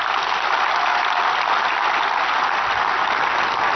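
Large auditorium audience applauding: a steady, faint patter of many hands clapping.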